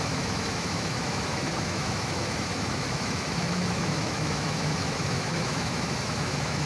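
Steady outdoor background noise: an even hiss with a faint low hum underneath, and no distinct events.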